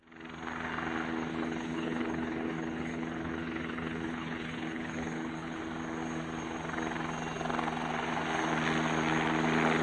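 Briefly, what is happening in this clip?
Eurocopter Tiger attack helicopter flying close by: steady rotor and twin-turboshaft engine sound with a high turbine whine.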